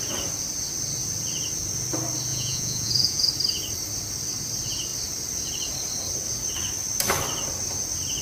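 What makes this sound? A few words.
cricket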